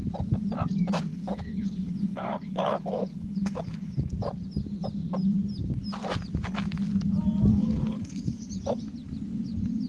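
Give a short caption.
Domestic hens clucking low and continuously to ducklings they have adopted.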